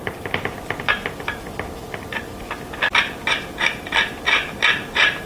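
Hand screwdriver driving a screw into a 3D-printed plastic cup-holder insert, making a run of short clicks: sparse at first, then steady at about three a second through the second half.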